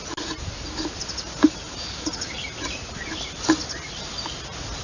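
Thin bamboo sticks being pushed through the rind of a hollowed bottle gourd, giving sharp clicks, two loud ones about one and a half and three and a half seconds in. Birds chirp faintly in the background.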